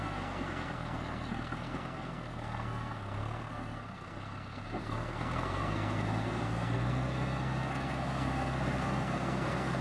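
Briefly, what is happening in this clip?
Tractor engine running hard under load, its pitch rising and falling as it revs, with the sound changing abruptly a few times from one engine to another.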